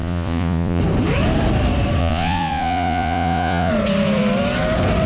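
FPV quadcopter's electric motors whining, the pitch sweeping up about a second in as the motors speed up, then holding and slowly sinking.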